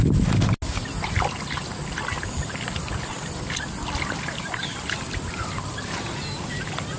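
Hands churning and scooping in muddy water, loud low sloshing that cuts off abruptly under a second in. After the cut, quieter faint squelches and small splashes of wading through shallow mud, with scattered faint clicks and chirps.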